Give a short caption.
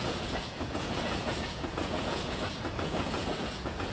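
Freight train's covered goods wagons rolling past, their wheels clattering over the rail joints in a steady rhythm of clicks.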